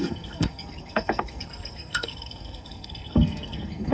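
Light clinks and taps of kitchen utensils against dishes, several short ones in the first half, then two heavier knocks near the end, the last the loudest.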